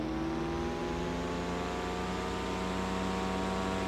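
Antique GE cast-iron desk fan (small motor yoke, c. 1911–1913) running on high speed: a steady motor hum with the whir of the spinning blades, pretty quiet. Its pitch rises slightly in the first second or so as it comes up to speed, then holds steady.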